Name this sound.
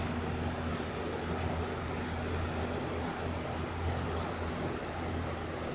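boat engine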